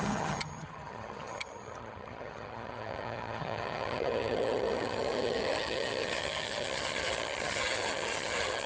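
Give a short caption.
An East Coast InterCity 225 electric express, Mk4 coaches behind a driving van trailer, passing at speed on overhead-wired main line. Its wheels and air rush build to a loud steady pass.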